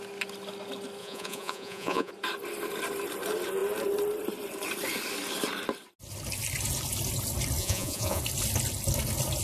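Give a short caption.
Kitchen tap's spray head running water into a steel sink while a plastic dog bowl is rinsed.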